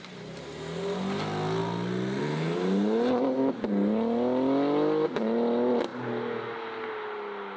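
Modified BMW accelerating hard, its engine and exhaust rising in pitch through the gears. Two quick upshifts each cut the note briefly with a sharp crack. About two-thirds through it lifts off with another crack, and the note drops and fades as the car pulls away.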